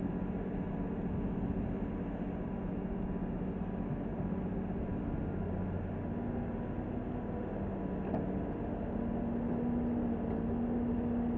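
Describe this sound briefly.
Komatsu PC200-6 excavator's diesel engine running steadily under hydraulic load while it digs and swings to load a dump truck.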